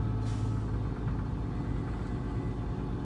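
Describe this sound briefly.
Diesel engine of an X73500 single-car railcar heard from inside the passenger cabin, a steady low drone as the train pulls away and gathers speed.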